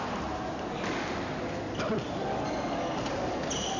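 Badminton rally: rackets striking the shuttlecock in several sharp hits about a second apart, with a shoe squeaking on the court floor near the end.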